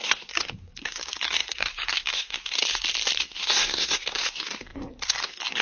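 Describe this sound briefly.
Foil wrappers of jumbo baseball-card packs being torn open and crinkled, with cards handled in between.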